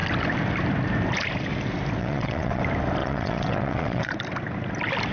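Small fishing boat's engine running steadily with a low rumble, easing slightly about three and a half seconds in, with a few faint knocks.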